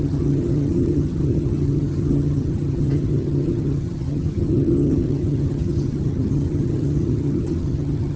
Soundscapes > Nature
My garden 6:00 in the morning
Sound of my Garden (Apeldoorn, Netherlands) at 6:00 in the morning.